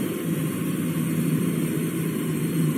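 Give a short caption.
Audi A7 45 TDI's 3.0-litre V6 diesel running hard under load on a chassis dyno, with a whine that climbs steadily in pitch as speed rises on the rollers.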